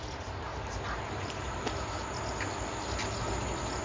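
Outdoor background noise: a steady low rumble with faint distant voices and a few light clicks. A thin, faint, steady high whine comes in about a second in.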